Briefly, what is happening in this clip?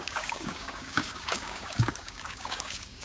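Water sloshing and splashing irregularly as legs wade through a shallow stream, over the stream's trickle.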